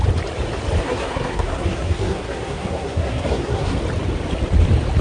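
Wind rumbling on the microphone over small waves lapping against a rocky lake shore, a steady noise with no single loud event.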